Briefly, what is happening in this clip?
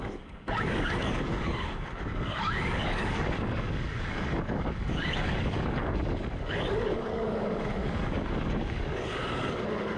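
Brushless electric motor and drivetrain of a Traxxas Sledge RC monster truck whining up and down in pitch as it speeds up and slows, with rumble from the tyres and chassis.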